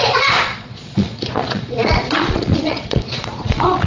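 Wooden spoon beating thick batter in a stainless steel mixing bowl, giving a series of irregular soft knocks and clacks against the bowl, with brief voice sounds alongside.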